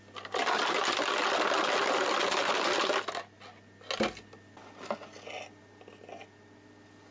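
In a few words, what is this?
ball bearing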